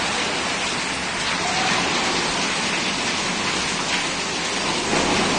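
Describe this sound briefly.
Heavy rain falling steadily, with water streaming off a roof edge and splashing onto a tiled floor.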